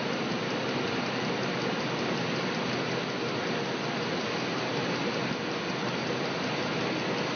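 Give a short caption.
Steady machinery noise from a robotic box-stacking cell, where powered roller conveyors and a robot arm move stacks of flattened cardboard boxes, with a steady hum and occasional faint clicks.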